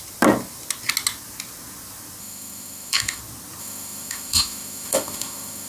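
A knife blade cutting through a dry bar of soap, giving crisp, irregular cracks and clicks as slivers break away; the loudest cracks come just under half a second in and about four and a half seconds in.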